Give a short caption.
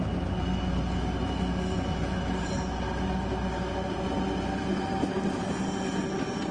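ČKD T 679.1 (M62 "Sergej") diesel locomotive's two-stroke V12 engine running loud and steady as it pulls a passenger train away.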